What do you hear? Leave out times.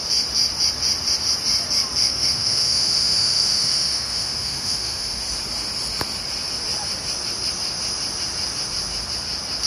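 A dense chorus of insects trilling, steady and high-pitched.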